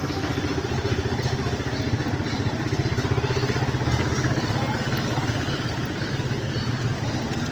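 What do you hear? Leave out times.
Steady low rumble of a motor vehicle engine running nearby, holding an even level throughout.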